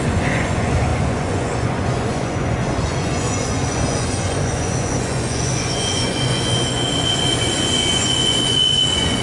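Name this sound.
freight train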